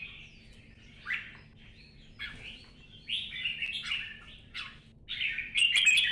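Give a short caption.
Caged red-whiskered bulbul singing.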